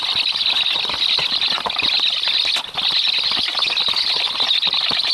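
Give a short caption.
Several black stork chicks begging on the nest at a feeding: a continuous wheezy, hissing chorus, with the flutter of their flapping wings as the adult arrives with fish.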